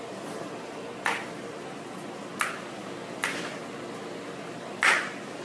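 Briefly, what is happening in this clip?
Fingers snapping, six sharp snaps at uneven intervals, the last the loudest, over a faint room hum.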